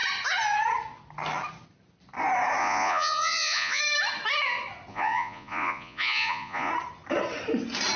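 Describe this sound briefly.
A dog barking and yipping in a run of short, high calls, some bending up and down in pitch.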